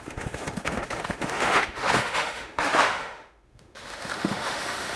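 A large cardboard box being opened: tape and cardboard flaps tearing and scraping in a few loud swells, then quieter rustling after a brief pause.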